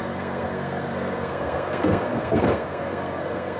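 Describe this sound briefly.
ASUS X543UA laptop's cooling fan running with a steady whir carrying several humming tones, a jet-engine-like noise from a laptop described as broken down.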